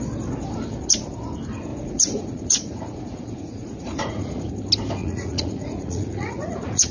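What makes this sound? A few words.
nuthatch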